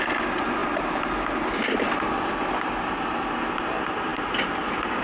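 Handling noise as a small wooden-cased flip clock is moved and set down on a glass-topped desk: scattered light clicks and knocks, with one louder scuffing knock about two seconds in.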